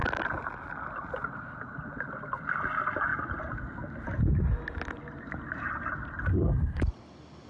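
An iPhone X's microphone submerged in a swimming pool: the sound goes muffled with a splash as it dips under, then a dull underwater hiss with two deep whooshing rumbles of water moving past the microphone. The clearer sound comes back about six and a half seconds in as the phone is lifted out.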